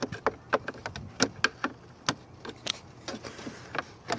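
Flathead screwdriver prying at a small plastic tab in a BMW E46's plastic fan shroud: irregular sharp clicks and taps of metal on plastic, a few a second, with a louder click near the end.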